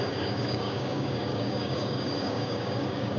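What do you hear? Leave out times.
Steady aircraft engine drone with a low rumble and a thin, high, steady whine.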